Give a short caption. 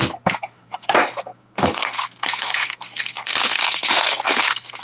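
Plastic wrapping crinkling and rustling in irregular bursts as a sealed hockey card box is unwrapped and opened by hand.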